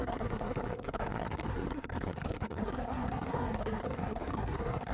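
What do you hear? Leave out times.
Kawasaki ZX-10R inline-four running at highway speed through its new exhaust, heard over heavy wind and road rush.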